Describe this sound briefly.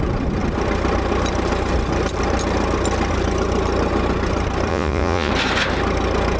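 Old R-model tractor's engine idling steadily.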